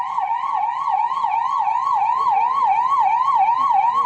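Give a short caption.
Ambulance siren sounding a fast, continuous rising-and-falling yelp.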